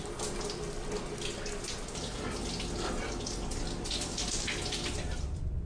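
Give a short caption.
Shower running in a tiled stall, the spray splashing onto a person's head and hair.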